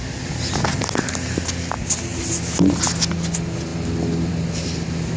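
Handling noise: a few sharp clicks and knocks about half a second in, then one loud thump about two and a half seconds in as the camera is set down on the concrete deck, over a steady low mechanical hum.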